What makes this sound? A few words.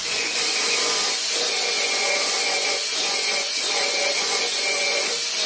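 angle grinder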